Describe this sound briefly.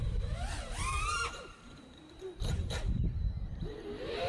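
Onboard audio of a 6S FPV freestyle quadcopter: the whine of its brushless motors and propellers, rising and falling with the throttle.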